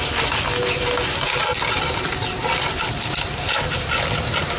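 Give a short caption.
Aluminium pots and dishes being washed by hand: a pot scrubbed with a sponge, with irregular clinks and knocks of metal cookware.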